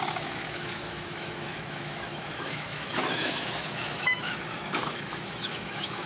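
Electric 1/10-scale short course RC trucks racing on dirt: motors and gears whining, rising and falling in pitch with throttle. A louder rush about three seconds in as one truck passes close.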